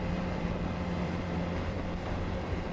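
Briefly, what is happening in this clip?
A motor vehicle's engine running steadily at speed, with loud rushing wind on the microphone.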